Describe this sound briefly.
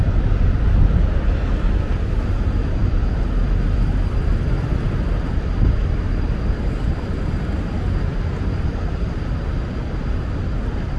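City street traffic: a steady low rumble of vehicles.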